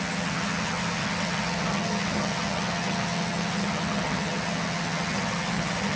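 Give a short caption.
W360 touchless car wash machine running: high-pressure water jets spraying onto a car in a loud, steady hiss, over a steady machine hum.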